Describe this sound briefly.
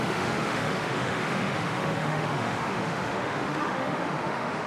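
Steady road traffic noise, a continuous even wash of passing vehicles with no single event standing out.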